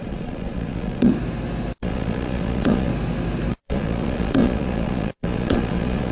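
Fingertip taps on an iPhone touchscreen: four sharp taps roughly a second to a second and a half apart, then a fainter one near the end, over a steady low room hum. The sound cuts out for an instant three times between the taps.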